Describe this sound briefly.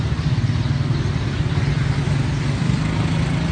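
Steady low hum of motor traffic and idling engines on the street.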